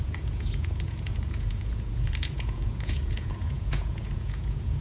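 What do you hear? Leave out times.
Two budgerigars pecking and husking seed from a person's palm: irregular small beak clicks and crackles over a low steady rumble.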